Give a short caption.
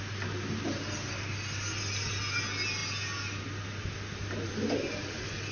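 Vertical form-fill-seal washing-powder packing machine running: a steady mechanical noise over a constant low hum, with a few faint knocks.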